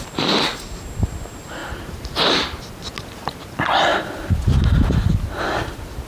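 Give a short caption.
A person breathing hard while climbing a snowy slope.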